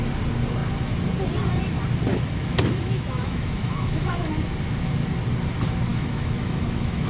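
Shopping cart rolling and rattling over a concrete store floor, with one sharp click about two and a half seconds in, over the steady hum and distant voices of a busy warehouse store.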